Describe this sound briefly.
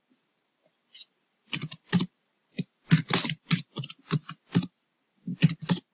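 Typing on a computer keyboard: quick runs of keystrokes in several bursts.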